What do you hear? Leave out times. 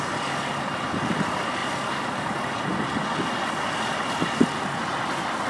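Heavy truck idling steadily.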